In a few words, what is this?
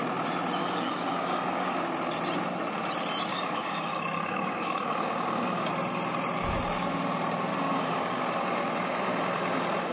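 backhoe loader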